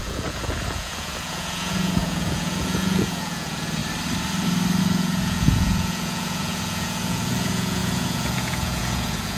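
Car engine revving under load during a snow recovery on a tow strap, swelling twice as the stuck front-wheel-drive car is pulled out of the snow. A single thump a little past halfway.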